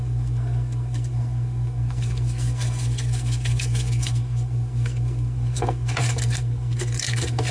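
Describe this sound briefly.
Thin plastic packet of eraser clay crinkling and tearing as it is opened and the clay pulled out.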